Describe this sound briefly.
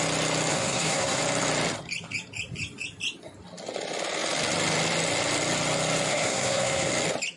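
Sewing machine doing free-motion embroidery, running fast in four long bursts with a steady motor whine. Between the bursts it slows to a quieter, rapid clatter of single stitches.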